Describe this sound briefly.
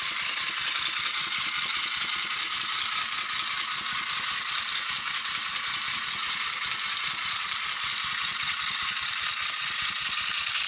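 Battery-operated flying bald eagle toy running steadily: its small electric motor and replaced plastic gears whir with a fast rattle from the wing-flapping mechanism.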